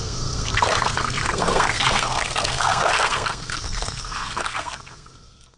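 Shallow water splashing and sloshing as a released carp kicks free from a hand at the water's edge, the splashes dying away near the end. A steady cicada drone runs faintly behind.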